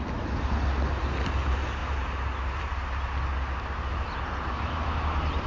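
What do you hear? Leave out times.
A rumble fades away.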